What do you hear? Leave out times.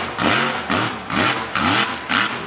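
Mega truck's supercharged engine revving hard.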